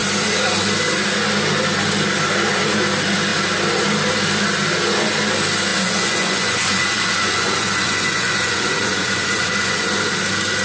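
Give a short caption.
Sigma Z-arm mixer running steadily.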